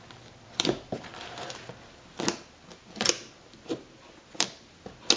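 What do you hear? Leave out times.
Fluffy shaving-foam slime being poked and squeezed by fingers: irregular sharp pops and clicks as trapped air pockets burst, a few dozen of them unevenly spaced.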